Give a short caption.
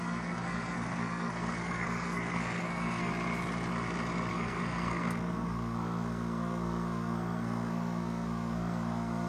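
Dri-Eaz LGR Revolution dehumidifier running with a steady mechanical hum, while it shows an ER6 'contact service center' fault.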